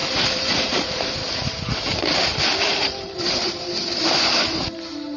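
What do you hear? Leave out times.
Rustling of freshly cut green grass being pressed by hand into a woven sack, in several loud swishes.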